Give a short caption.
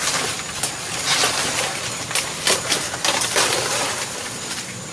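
Footsteps crunching through dry leaf litter and the crackle and scrape of bodies pushing through dry palmetto fronds, in irregular rustles and snaps.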